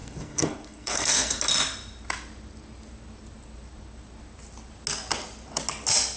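Plastic alphabet letter pieces clicking and clattering as they are picked up and set down on a wooden table, in two clusters: about half a second in and again about five seconds in.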